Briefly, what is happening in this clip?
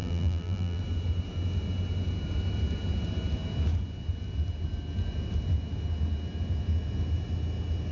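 Cabin noise of an Embraer E145 regional jet with its rear-mounted Rolls-Royce AE3007 turbofans running: a loud, steady deep rumble with several thin steady whine tones above it.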